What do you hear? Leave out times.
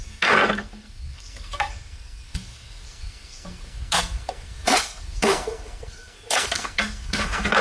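Irregular knocks and clinks of hard objects being handled and set down, some ringing briefly.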